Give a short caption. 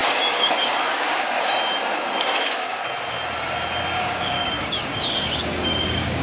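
Dockside cargo-handling machinery during crane loading.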